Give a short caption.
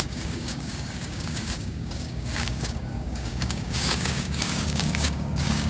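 Crinkly rustling of a thin ultralight tarp being pulled out of its drawcord stuff sack by hand, in many short, irregular crackles.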